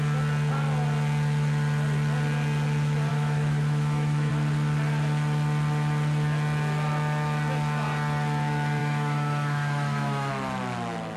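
Eggenfellner E6 Subaru-based six-cylinder aircraft engine at full power, turning a four-blade composite propeller with a loud, steady drone. About ten seconds in it is throttled back, and its pitch and loudness fall away together.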